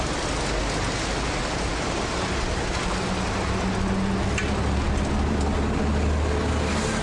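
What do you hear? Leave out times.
Steady rushing road and wind noise from passing traffic.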